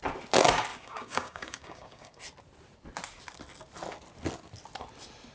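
Velcro straps being ripped open and pressed shut and the fabric of a collapsible softbox rustling as an LED panel is strapped into its back. It comes as a series of short rips and scuffs, the loudest about half a second in.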